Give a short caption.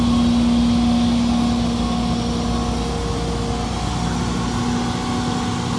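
Heil Dura Pack 5000 rear loader garbage truck lowering its hydraulic tailgate, the diesel engine running steadily under hydraulic load while a beeping alarm sounds on and off.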